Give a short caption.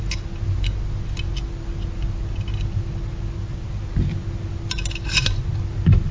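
Small metal clicks and clinks of Glock 34 pistol parts being handled and fitted by hand, the slide and small internal parts, coming in scattered clusters with dull handling bumps between, and a faint steady hum underneath.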